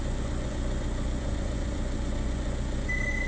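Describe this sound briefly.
A VW Touran's 1.9 TDI four-cylinder turbodiesel being started.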